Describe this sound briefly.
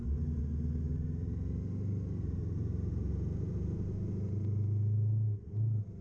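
Kawasaki Z650's parallel-twin engine running under way.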